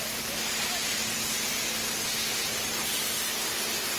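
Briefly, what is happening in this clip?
Wieland industrial vacuum cleaner running, its metal wand sucking up oily residue from machinery: a steady rushing noise with a low, even hum underneath.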